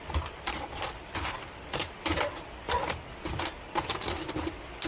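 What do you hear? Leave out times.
Wooden jigsaw puzzle pieces clicking and clattering against each other and the tabletop as hands sort and slide them about, a dense, irregular run of small taps and clicks.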